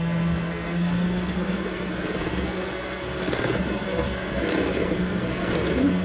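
Electric hand mixer running steadily on its lowest speed, its beaters churning through cupcake batter in a bowl with a loud, even motor hum.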